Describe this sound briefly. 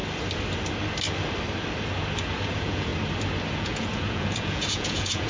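Sharp metallic clicks of a battery cable lug and terminal hardware being handled on a battery post.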